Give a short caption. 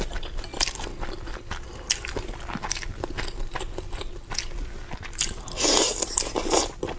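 Close-miked chewing and biting of skewered bobo chicken pieces in chilli oil: a dense, continuous run of crunchy mouth sounds with a few louder bites.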